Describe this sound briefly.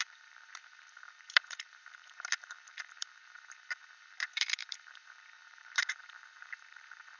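Scattered light clicks and taps of small plastic model-kit parts and metal tweezers handled on paper.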